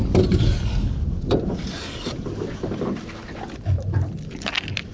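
Handling noises aboard a fishing boat: scattered knocks and clicks, with a cluster of sharp clicks near the end, a short hiss about two seconds in, and some wind on the microphone.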